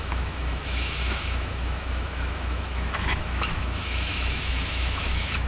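A boat engine idling with a steady low drone, while water splashes and hisses beside the hull in two spells, about a second in and again from about four to five and a half seconds, with a few light knocks in between.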